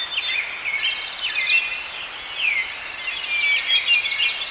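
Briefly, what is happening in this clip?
Many birds singing at once, a dense chorus of overlapping chirps, whistles and trills.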